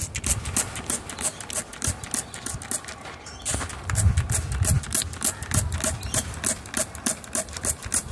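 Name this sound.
spray bottle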